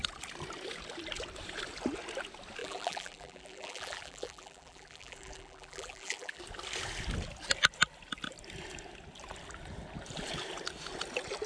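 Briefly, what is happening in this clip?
Shallow lake water sloshing and splashing over rocks as a hand holds a rainbow trout in it for release.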